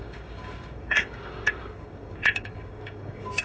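Light, scattered clicks and ticks from handling a window blind's tilt wand where it hooks onto the headrail. There are about half a dozen separate clicks, the loudest about halfway through.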